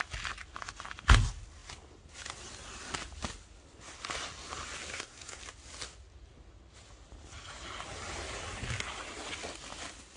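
Thin plastic masking sheeting crinkling and rustling in irregular bursts with sharp crackles as it is handled.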